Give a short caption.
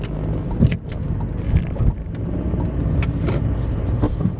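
Road noise inside a moving car's cabin.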